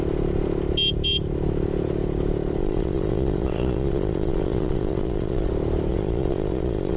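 Motorcycle engine running at a steady cruising speed, mixed with wind rush, and two short horn beeps about half a second in.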